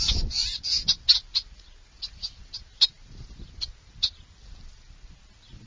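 A feeding flock of birds, mostly red-winged blackbirds, giving a quick flurry of short, sharp chip calls with wing flapping in the first second and a half, then scattered single chips.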